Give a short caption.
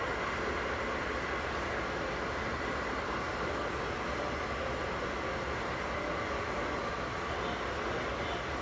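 Steady rumble of diesel trains standing at a station, engines idling.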